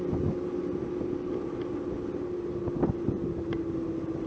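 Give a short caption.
Car driving, heard from inside the cabin: a steady engine hum that drifts slightly in pitch, over constant road rumble, with scattered short knocks and rattles from bumps in the road.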